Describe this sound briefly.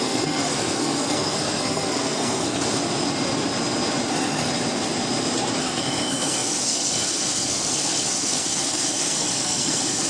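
YJF-70-1600L LDPE blown film extruder line running: a loud, steady machine noise of motors and blowers with a high steady whine.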